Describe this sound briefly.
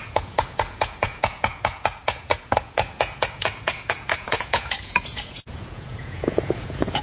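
A blade chopping into dry firewood while preparing feather sticks.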